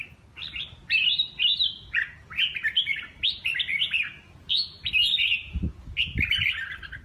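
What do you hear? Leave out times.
Caged red-whiskered bulbul singing.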